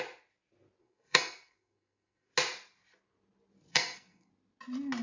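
Kitchen knife chopping through dragon fruit flesh onto a plastic cutting board: four sharp chops about a second and a quarter apart.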